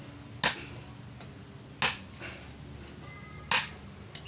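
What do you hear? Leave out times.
Golok tebas machete with a 25 cm spring-steel blade chopping into a wooden branch.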